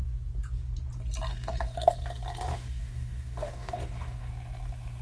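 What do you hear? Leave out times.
Carbonated apple juice poured from a can into a drinking glass.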